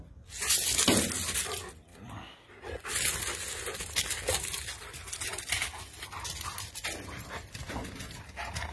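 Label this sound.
dog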